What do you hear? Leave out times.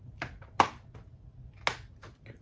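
A plastic Blu-ray case and its packaging being handled, with scattered small clicks and snaps.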